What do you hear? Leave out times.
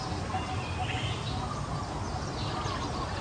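Birds calling: a quick repeated note runs steadily underneath, with scattered chirps and a few short, sharp high chirps over it.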